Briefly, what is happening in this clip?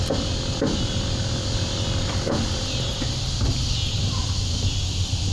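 A steady chorus of insects, crickets or similar, shrilling.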